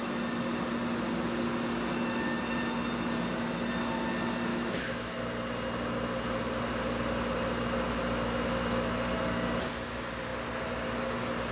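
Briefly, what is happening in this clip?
Thermwood Model 90 five-axis CNC router running, its spindle driving a small cutter through low-density polyurethane foam: a steady machine whine and hiss with several held tones.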